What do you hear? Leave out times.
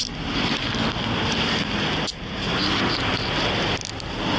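Handcuffs being put on: scattered sharp metallic clicks over a continuous scraping and rustling of uniform fabric rubbing against the body-worn camera.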